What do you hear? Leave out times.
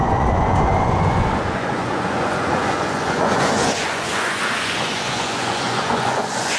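Siemens S70 electric streetcar running on street track amid road traffic.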